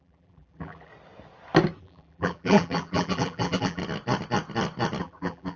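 A fast run of short pig-like grunts and oinks, several a second, voicing the toy pig characters. It comes after a brief hiss and a sharp knock about one and a half seconds in.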